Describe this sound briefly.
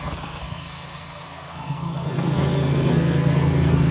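Steady mechanical drone of running roofing equipment, engine-like, with a pulsing low end.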